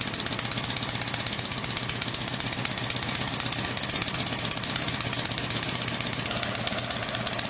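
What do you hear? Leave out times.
Lego Technic pneumatic flat-twin boxer engine with small cylinders, its pistons, valve and plastic parts clattering.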